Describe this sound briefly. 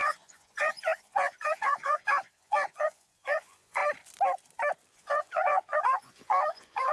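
Beagles baying on a rabbit's scent trail.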